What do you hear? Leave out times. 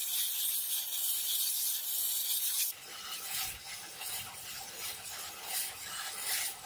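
Belt grinder grinding a forged iron blade blank against its abrasive belt, taking the black forge scale off to bright metal: a loud, steady, rasping hiss.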